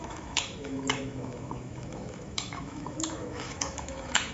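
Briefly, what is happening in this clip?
Close-up eating by hand: sharp, irregular crunches and clicks of crunchy puffed rice and fried snack mix being chewed, along with fingers picking food from a steel plate.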